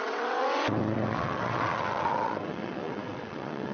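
Road traffic: a vehicle engine note dips and then climbs in pitch. After an abrupt change about half a second in, a vehicle passes close by, its rushing tyre and engine noise swelling to a peak and then dropping to steady traffic noise.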